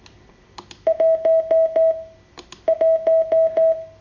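Morse code beep tone keyed out as the digit one, dit followed by four dahs, sent twice: once starting about a second in and again near three seconds. A couple of faint clicks come just before the first sending.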